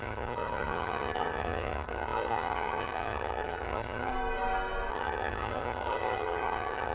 Bell ringing practice at St Mary & St Laurence Church in Bolsover